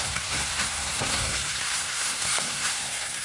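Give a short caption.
Cooked rice frying in oil in a nonstick pan, with a steady sizzle. A wooden spatula stirs and breaks up the rice, making a few short taps against the pan.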